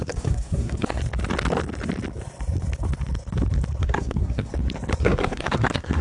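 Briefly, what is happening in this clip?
Motorcycle engine running while riding along, with wind buffeting the microphone.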